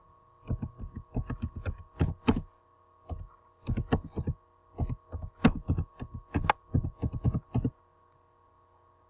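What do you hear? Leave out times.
Typing on a computer keyboard: irregular runs of keystrokes, each a dull knock, broken by short pauses. A steady electrical hum runs underneath.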